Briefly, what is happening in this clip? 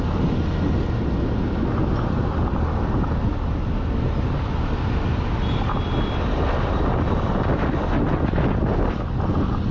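Motorcycle engine running steadily under way, with a loud, constant rush of wind and road noise over the microphone.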